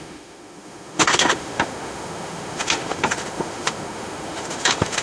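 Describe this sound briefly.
Irregular metallic clinks and taps as a thin metal strip is handled and fitted against a metal grille shell.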